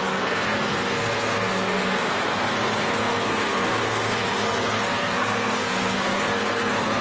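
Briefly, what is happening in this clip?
Fiber laser marking machine with a rotary axis running while it engraves around a turned part.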